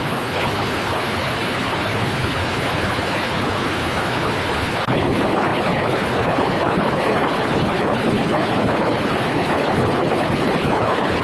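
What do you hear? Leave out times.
Steady rush of wind over a microphone mounted on the outside of a moving passenger train, mixed with the train's running noise.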